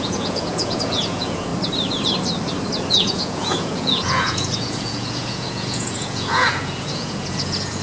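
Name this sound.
bird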